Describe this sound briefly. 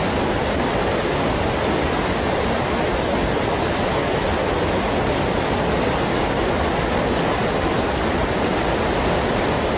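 Water rushing steadily over rocks, as in a stream's rapids or a small waterfall.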